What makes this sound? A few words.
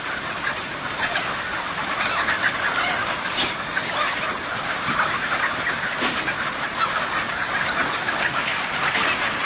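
chicken flock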